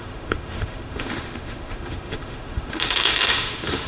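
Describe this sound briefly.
Fireworks.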